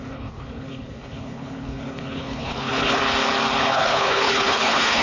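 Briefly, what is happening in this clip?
Ultralight trike engines and propellers running.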